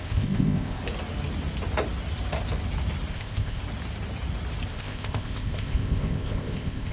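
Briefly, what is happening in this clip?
Thunderstorm: steady rain with individual drops ticking close by, over low rolling thunder that swells and fades several times.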